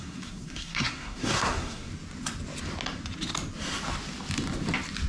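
Small game blocks and cards handled on a wooden tabletop: scattered light clicks and taps at uneven intervals.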